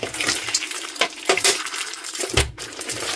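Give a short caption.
Hands squeezing, kneading and pulling apart thick, wet slime packed with small beads, giving a continuous run of wet squelches, sticky tearing and crackling clicks, with a few louder pops.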